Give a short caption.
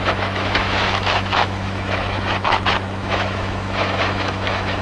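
Irregular rustling and crackling of dry grass and twigs as a Eurasian red squirrel moves about in its drey.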